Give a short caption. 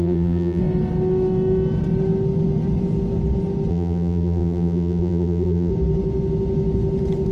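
Airbus A320 cabin noise while taxiing: the steady hum of the engines over a low rumble.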